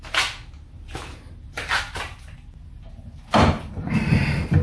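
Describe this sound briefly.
A few light clicks and knocks on a mini milling machine.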